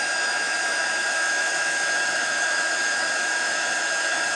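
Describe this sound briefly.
Craft heat tool running steadily, blowing hot air to dry wet paint on a paper board: an even rush of air with a steady high whine.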